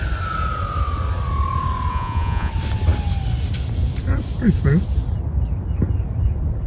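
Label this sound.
RC airplane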